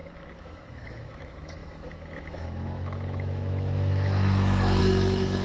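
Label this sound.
motor vehicle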